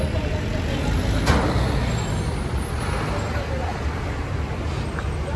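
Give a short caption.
Mahindra Bolero's diesel engine running at low revs as the SUV creeps down a car carrier's steel ramp, over a steady hum of road traffic.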